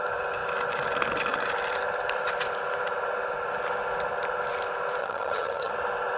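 RC Hitachi ZX135US model excavator's hydraulic pump whining steadily while its bucket scrapes into the rubble and scoops a load, small stones clicking and crunching from about a half to five and a half seconds in.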